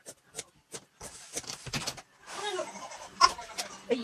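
Scissors cutting fabric: a few quick snips, about three a second, then denser snipping and fabric rustling.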